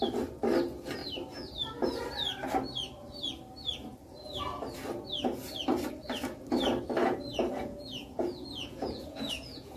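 Chickens clucking, with a run of short, high, falling peeps about two or three a second, among light clicks of a spatula stirring in a frying pan.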